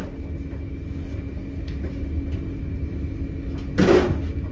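Steady low rumble and hum of a moving train carriage heard from inside, with a sharp click at the start and a short, louder clatter about three and a half seconds in from the catering trolley and galley being handled.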